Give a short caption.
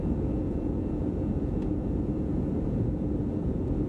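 Cabin noise of an Airbus A320neo climbing after takeoff, heard from a window seat beside its Pratt & Whitney PW1100G geared turbofan.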